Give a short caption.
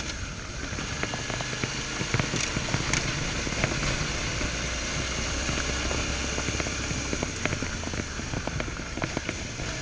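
Suzuki V-Strom 650's V-twin engine running under way on a trail, with a steady rush of wind and tyre noise.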